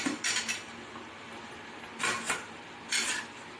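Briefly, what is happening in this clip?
Black pressure cooker's lid being fitted and locked by hand: several sharp metallic clanks and knocks of lid and handles against the pot, over a faint steady hum.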